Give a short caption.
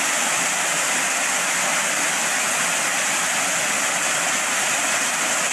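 Small tiered garden waterfall splashing steadily down rocks into a pool: an even, unbroken hiss of falling water, bright and high with little deep rumble.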